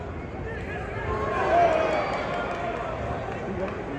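Boxing crowd noise: a steady haze of indistinct voices, with one voice rising in a loud, drawn-out shout about one and a half seconds in.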